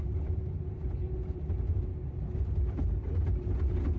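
Cab interior of a moving heavy truck: steady low engine and road rumble with a steady hum running through it, and a few light knocks about three seconds in.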